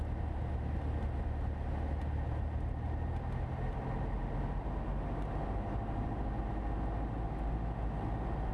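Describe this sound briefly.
Cessna 172P's four-cylinder Lycoming engine and propeller droning, heard from inside the cabin on final approach at night. The engine note shifts a few times as power is adjusted for the landing.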